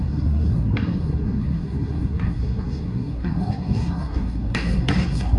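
Chalk writing on a blackboard: soft scratching strokes with a few sharp taps of the chalk, two of them close together near the end.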